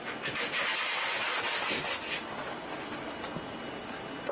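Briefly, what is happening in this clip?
Stiff bristle brush scrubbing oil paint onto a stretched canvas.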